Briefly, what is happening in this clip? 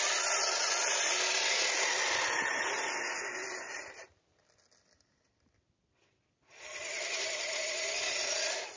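Kyosho Blizzard RC snowcat's twin Traxxas Titan 380 electric motors whining through the drivetrain as the plastic tracks drive it and push its plow blade through light snow. It runs in four stretches of throttle.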